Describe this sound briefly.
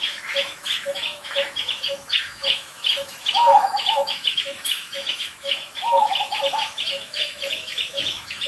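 Outdoor ambience of birds and insects calling.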